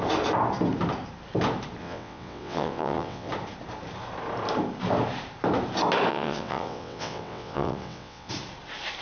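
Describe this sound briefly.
A wooden block and the deck lid knocking against the sheet-metal edge of the trunk opening, with wood scraping on metal, as the edge is bent down to fit under the lid.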